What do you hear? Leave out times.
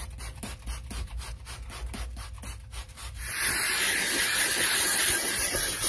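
McCulloch 1385 steam cleaner's nozzle hissing steam onto a truck's floor, with a towel rubbing in the first part.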